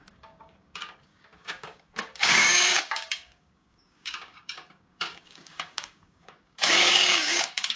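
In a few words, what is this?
power drill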